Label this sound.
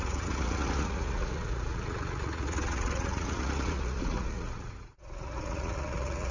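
tractor engine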